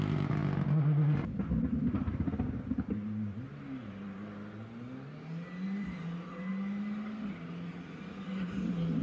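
Rally car engine at full throttle, then a run of sharp cracks and bangs from the exhaust about one and a half seconds in as the car lifts off and fades around the bend. A second rally car is then heard further off, its engine note rising and falling through the bends and growing louder near the end as it approaches.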